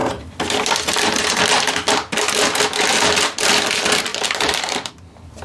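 Anti-static plastic bag crinkling and rustling steadily as a motherboard is slid out of it, then a few soft knocks near the end as the board is handled over its cardboard box.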